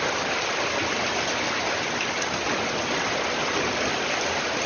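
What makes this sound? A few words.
rain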